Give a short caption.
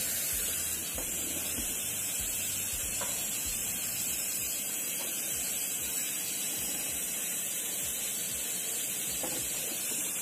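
A steady hiss, with a few faint taps and clicks from hands working at the engine's camshaft seal area.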